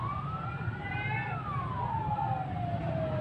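Fire engine siren wailing. It rises slowly in pitch for about a second and a half, falls back over the next two seconds, and starts rising again near the end, over a steady low rumble.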